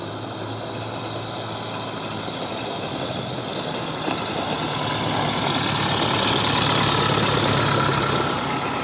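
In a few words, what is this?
tractor engine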